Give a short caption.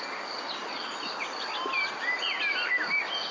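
Nature ambience: a steady insect trill with scattered short bird chirps coming in small clusters over a soft background hiss.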